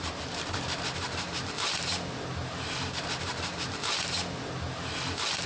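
Packaging rustling in three short bursts as a tripod in a plastic sleeve is pulled out of its cardboard box, over a low steady hum.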